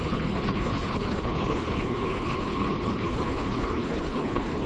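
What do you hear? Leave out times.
A 270cc rental kart's engine running hard at racing speed, heard from onboard the kart, its pitch rising and falling slowly as the kart speeds up and slows through the corners.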